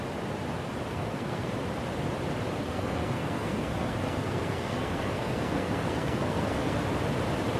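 Steady rushing roar of a tall waterfall, water dropping some 85 m, growing slowly louder.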